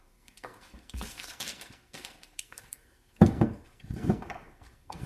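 Handling noise of a DeWalt battery charger being plugged in and set up on a wooden workbench: scattered plastic clicks and clatter, with a louder knock about three and a half seconds in.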